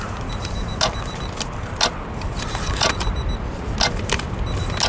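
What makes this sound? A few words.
clock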